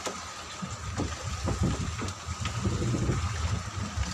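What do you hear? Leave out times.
Small fishing boat riding a rough sea: water sloshing and slapping against the hull, with scattered irregular knocks and a steady low rumble underneath.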